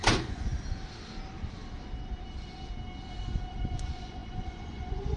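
Electric rapid-service commuter train pulling away from the platform. A brief loud burst of noise comes about a third of a second in, then a steady electrical hum. Near the end a motor whine starts rising in pitch as the train speeds up.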